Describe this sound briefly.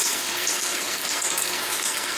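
Breaded zucchini sticks deep-frying in hot oil at 350 °F: a steady sizzle with fine crackling.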